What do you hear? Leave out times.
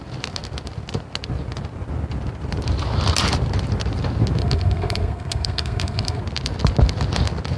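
Small fire of dry twigs and tinder crackling and popping as it catches and builds.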